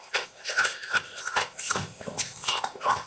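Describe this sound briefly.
Chunks of hard clear ice being bitten and chewed, making a dense, irregular run of sharp crunches and cracks.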